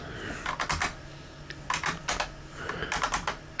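Computer keyboard keys clicking in short, irregular groups of keystrokes.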